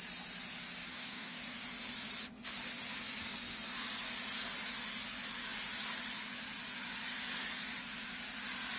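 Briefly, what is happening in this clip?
Pneumatic gravity-feed spray gun hissing as compressed air sprays solid white paint onto a car door. The trigger is held almost throughout.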